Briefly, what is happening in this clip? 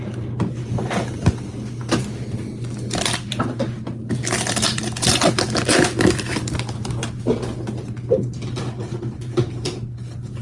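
A foil trading-card pack crinkling and being torn open by hand.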